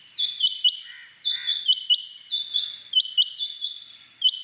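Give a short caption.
Rain quail calling.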